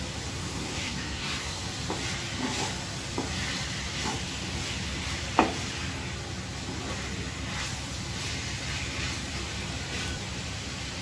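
Chicken pieces in masala sizzling as they fry in a kadai, stirred and scraped by a wooden spatula. Near the middle there is a single sharp knock.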